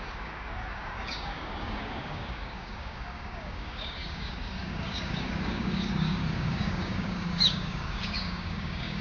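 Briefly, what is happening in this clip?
Outdoor ambience with birds chirping now and then, short high calls scattered through.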